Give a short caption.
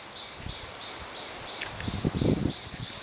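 Insects buzzing steadily in the forest.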